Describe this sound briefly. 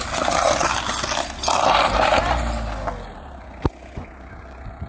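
Van tyres rolling over a row of plastic wall clocks, crushing their frames and glass fronts with a dense run of crunching and cracking, over the van's running engine.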